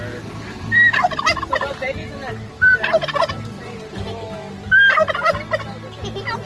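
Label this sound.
turkey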